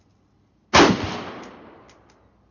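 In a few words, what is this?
rifle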